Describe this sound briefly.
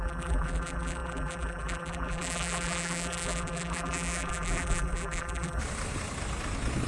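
Traffic noise from a road jammed with cars, motorbikes and trucks.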